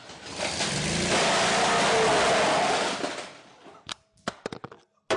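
Kohler 21 hp horizontal-shaft engine of a Cub Cadet GT2544 catching and running loudly for about three seconds as a harsh rushing noise, then dying away. A run of sharp cracks and clattering knocks follows: the drive shaft coupling has blown apart and the flailing drive shaft is smashing the plastic at the rear of the mower.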